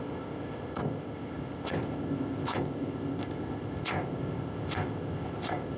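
Kitchen knife chopping red capsicum on a wooden chopping board: six sharp knocks of the blade hitting the board, roughly one a second, over a steady low hum.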